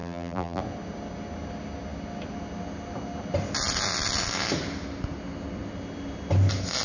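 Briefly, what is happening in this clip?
Two short bursts of a high-pitched workshop power tool.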